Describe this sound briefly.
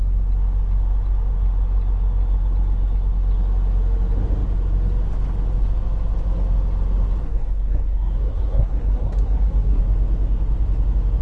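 Freightliner Cascadia semi-truck's engine and road noise heard inside the cab while driving: a steady low drone.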